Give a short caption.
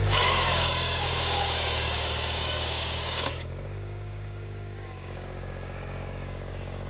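Small 25-hp tractor engine driving the hydraulics of a homemade single-grip harvester head, its pitch sagging and recovering under load. Four loud stretches of the head's chain saw cutting.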